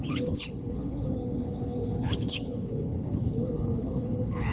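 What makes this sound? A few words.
monkey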